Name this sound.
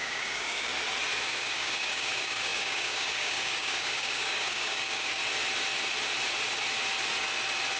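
motor whine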